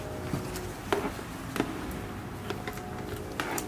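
Light clicks, taps and rustles of a dash cam power cord and plastic interior trim being handled under a car's dashboard as the wire is tucked out of sight, with a faint steady tone underneath.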